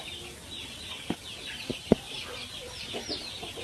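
Chickens clucking in short low notes from about three seconds in, over a run of faint, high, falling chirps. There are three sharp clicks between one and two seconds in, the last the loudest.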